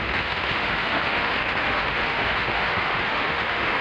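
Studio audience applauding, a steady, even clapping.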